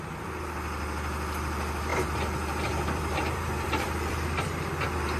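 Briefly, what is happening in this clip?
Hitachi hydraulic excavator's diesel engine running steadily as the bucket digs.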